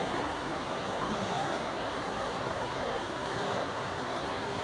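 Wind rushing steadily through the tops of tall conifers, an even whoosh without gusts or breaks.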